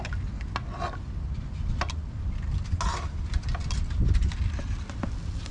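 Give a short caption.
Food sizzling on a grill, with scattered sharp clicks and scrapes of utensils over a steady low rumble.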